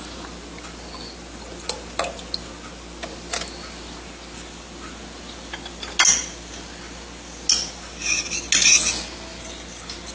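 Metal spoon clinking against a glass bowl while stirring a cream and condensed-milk mixture: a few light taps, then a sharp clink about six seconds in, another about seven and a half seconds in, and a short run of clinks and scrapes around nine seconds.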